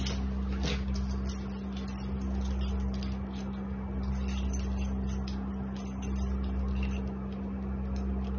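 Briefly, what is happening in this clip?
Small metal clicks, taps and scrapes, with keys jangling, as a euro-profile lock cylinder is worked out of a mortise door lock and a new cylinder with its keys is slid into place.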